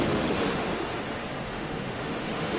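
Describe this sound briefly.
Ocean surf breaking on the shore: a steady rushing wash that swells with each wave.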